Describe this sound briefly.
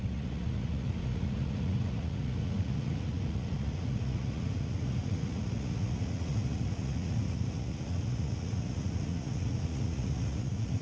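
Hawker Hurricane Mk I's Rolls-Royce Merlin V12 engine running steadily in flight, heard from the cockpit with a heavy, even rush of air.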